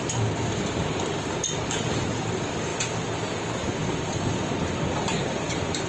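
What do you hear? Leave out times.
Scattered sharp metal clinks of steel spatulas and utensils against a large steel frying tawa and plates, over a steady noisy background.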